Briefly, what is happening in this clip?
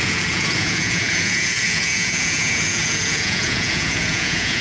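Several motorcycle engines running steadily as a procession of motorcycles rides slowly past, one after another.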